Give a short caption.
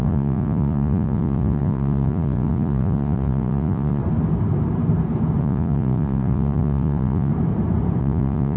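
Steady low rumble of an Airbus A350-900's engines and airflow, heard inside the cabin, with a few faint ticks.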